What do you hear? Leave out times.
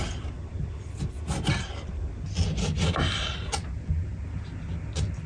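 Kitchen knife cutting red cabbage on a wooden cutting board.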